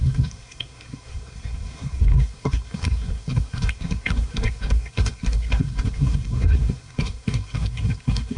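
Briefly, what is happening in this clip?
Cats licking and chewing canned cat food off a clear plastic box right over the microphone.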